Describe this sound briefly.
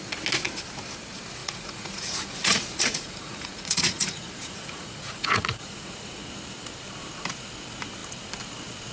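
LEGO plastic pieces clicking and clattering as hands fit parts onto a built model and move it on a baseplate.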